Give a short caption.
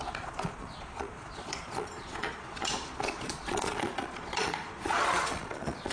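Rustling and crinkling of plastic wrap and cardboard packaging, with many light clicks and knocks, as a cookware set and its bamboo kitchen tool set are handled and pulled out of their box.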